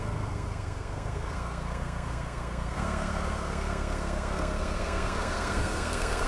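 Motorbike engine running steadily while riding along the road, with a steady low rumble; its tone shifts a little past two and a half seconds in.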